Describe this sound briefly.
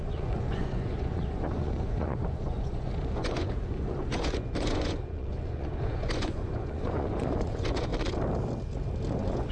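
Wind buffeting the microphone of a moving action camera: a steady low rumble with scattered brief rushes of hiss.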